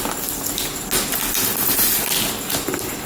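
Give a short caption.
Cardboard shipping box being handled and its packing tape slit with a small blade: scattered light taps, scrapes and clicks.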